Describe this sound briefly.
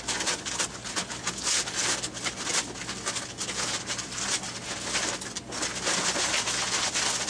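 Sped-up rustling and crinkling of brown packing paper and newspaper pulled out of a cardboard box.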